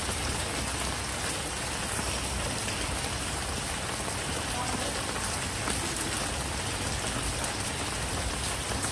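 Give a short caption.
Steady rain falling, an even unbroken hiss of drops.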